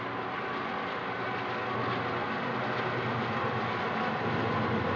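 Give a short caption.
Four BNSF diesel-electric locomotives hauling a double-stack container train, their engines giving a loud, steady drone.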